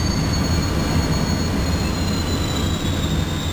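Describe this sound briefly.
Pratt & Whitney JT12 (J60) jet engine running, heard from inside the cockpit: a steady low rumble under several high compressor whines.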